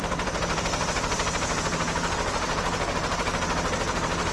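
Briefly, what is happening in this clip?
Helicopter running with its rotor turning and its engine at a steady pitch.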